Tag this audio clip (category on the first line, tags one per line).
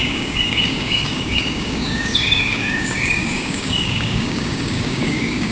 Soundscapes > Nature
phenological-recording
nature
modified-soundscape
sound-installation
soundscape
raspberry-pi
Dendrophone
alice-holt-forest
natural-soundscape
data-to-sound
artistic-intervention
field-recording
weather-data